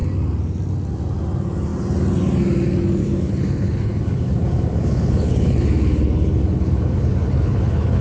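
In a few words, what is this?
siren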